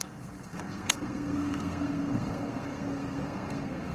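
An engine running steadily with a low hum that grows louder about a second in, with a single sharp click around the same point.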